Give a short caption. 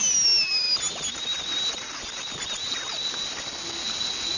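Sealey variable-speed router running in a cut, routing a recess into a board table top: a high motor whine over the hiss of the bit.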